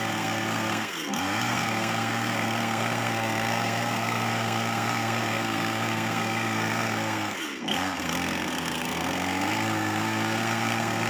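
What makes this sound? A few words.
chainsaw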